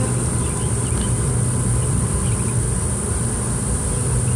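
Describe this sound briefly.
A honeybee swarm buzzing at close range: an even, low, continuous hum.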